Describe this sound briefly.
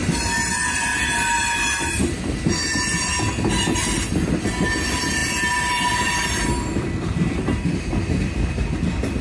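CN train passing on the track.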